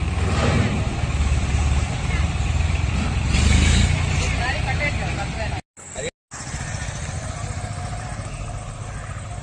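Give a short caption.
Road traffic passing on a highway.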